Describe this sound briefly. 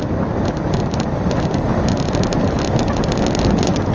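A car driving slowly along a town street, heard from inside: a steady low rumble of engine and tyre noise.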